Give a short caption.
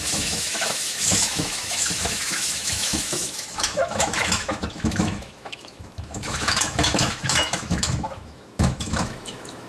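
Kitchen tap running over whole eggplants held above a stainless steel bowl in the sink.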